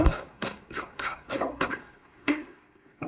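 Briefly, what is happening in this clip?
A spatula scraping and knocking against a kadhai while stirring cooked Maggi noodles.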